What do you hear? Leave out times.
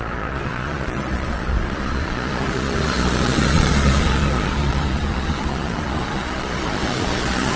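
City street traffic: cars passing with a constant deep road rumble.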